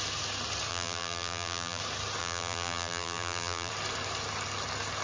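Chopped fresh tomatoes sizzling in hot olive oil on top of frying onions in a stainless steel pot. The sizzle starts suddenly as they go in and then hisses steadily.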